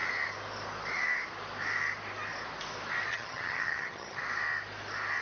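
An animal calling over and over, a short call roughly every three quarters of a second, over a steady low hum.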